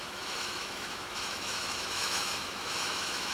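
Ground fountain firework spraying sparks with a steady rushing hiss that swells and eases a few times.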